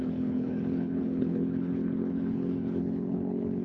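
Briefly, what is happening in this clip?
2022 Can-Am Outlander Max XT 850 ATV on Apache 360 LT tracks, its V-twin engine running at a steady cruising speed with a constant drone.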